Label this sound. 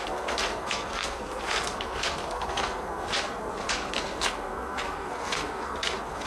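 footsteps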